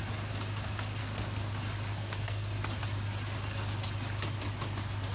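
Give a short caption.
Ride-on miniature train locomotive running steadily with a low engine hum, its wheels clicking and clattering on the track as the train moves along.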